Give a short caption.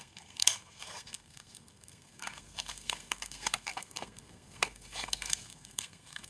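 Sheets of sticker paper and die-cut cardstock handled and shuffled by hand.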